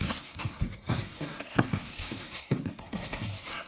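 Cardboard shipping box being handled: flaps rustling and scraping against the shoe box inside, with irregular light knocks and a sharper knock near the end.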